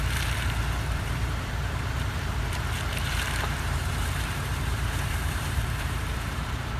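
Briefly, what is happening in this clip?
Car engine and road rumble heard from inside a slowly moving car: a steady low drone.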